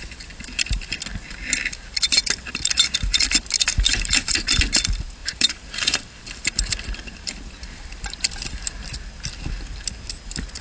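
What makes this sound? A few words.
scuba bubbles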